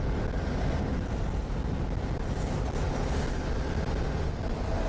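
Wind rushing over the microphone of a TVS Apache RR310 ridden at about 70 km/h, with the bike's engine and tyre noise running steadily beneath it.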